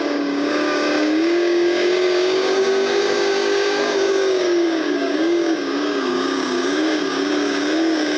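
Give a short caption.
V8 engine of a hot rod pulling tractor running at high revs under load as it drags a pulling sled.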